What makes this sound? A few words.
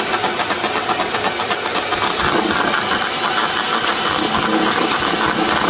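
radio receiver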